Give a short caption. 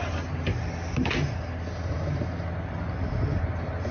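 Clear plastic tub being handled and shifted on bark mulch: scattered clicks and rustles.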